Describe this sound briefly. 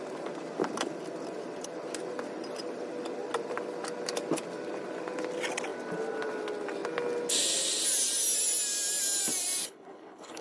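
Small metallic clinks and taps of tools and parts being handled.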